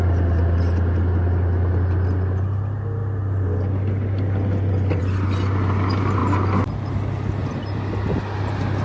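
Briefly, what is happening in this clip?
Bulldozer's diesel engine running hard, a steady low drone that eases off briefly a few times, with scattered metallic clanks over it.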